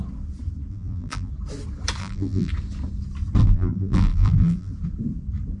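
Clicks and knocks of fishing tackle being handled on a small boat as a mackerel rod is lifted and its line pulled up by hand, with two heavy thumps about three and a half seconds in over a low rumble.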